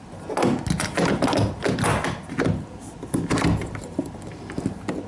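Sliding window's add-on sash lock and frame being handled: a quick run of sharp clicks and rattles about half a second in, thinning to a few light clicks, as the safety lock is fastened again on the closed window.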